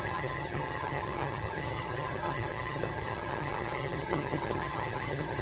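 Electric stand mixer running with a steady motor hum, its beater turning through flour and cold butter as pastry dough comes together.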